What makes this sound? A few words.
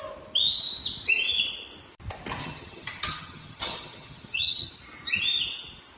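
monkey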